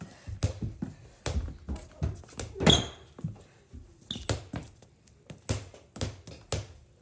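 Sneakers thudding and scuffing on a hardwood floor in quick, irregular steps, a few thuds a second, during a one-on-one mini-hoop basketball game. There is one louder, sharper sound about three seconds in.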